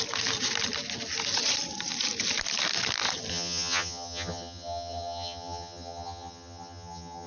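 Crumpled foil-plastic snack packets crinkling and rustling as they are handled in a hand, with one sharp click about two and a half seconds in. The crinkling dies away about halfway through.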